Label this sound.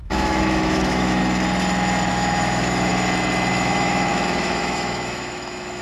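ferry engine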